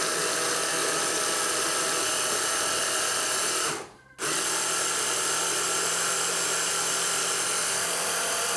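Electric hand blender on a chopper bowl attachment, puréeing chickpeas into hummus. The motor runs with a steady whine, stops for a moment about four seconds in, then starts again.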